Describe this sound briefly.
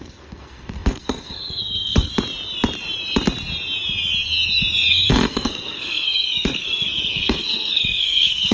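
Fireworks going off: a quick series of falling whistles over scattered bangs.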